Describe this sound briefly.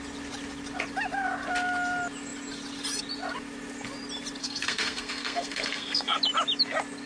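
Chickens clucking in the background over a steady low hum.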